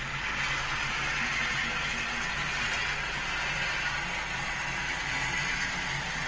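Sound-fitted Dapol N gauge Class 56 model locomotive playing its diesel engine sound through its small onboard speaker, running steadily as the model moves along the track.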